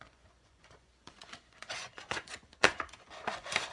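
A Funko Pop's cardboard box being opened and the figure pulled out of its packaging: a run of rustling, scraping and crinkling that starts about a second in, with one sharp click near the three-second mark.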